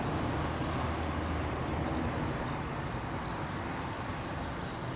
Seki - Dawn on Kameyama
A straightforward dawn chorus recording, but with the usual sound of Route 1 traffic competing with the birdsong. This was recorded as I awoke – still in my sleeping bag – on the West side of Kameyama at the foot of the path up Kannonyama.
Kameyama-shi, Mie-ken, Japan, 4 April 2015, 05:30